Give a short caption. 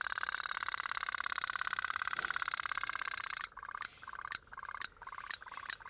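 Tin pop-pop (putt-putt) toy steam boat running, its boiler heated by a burning camphor flame.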